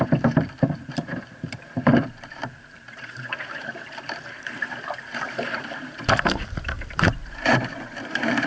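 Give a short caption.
Kayak paddling: irregular paddle strokes and water splashing and lapping against the hull, with a couple of dull knocks.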